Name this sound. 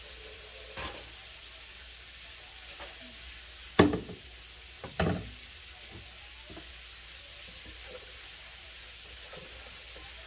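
stirring spoon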